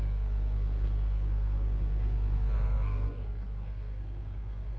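Steady low hum of room tone through the chamber's microphone feed, with a faint voice briefly near the middle. The hum drops in level a little over three seconds in.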